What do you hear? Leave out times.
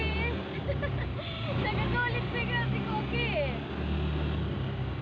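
Motorcycle engine of a tricycle (motorcycle with sidecar) running on the move.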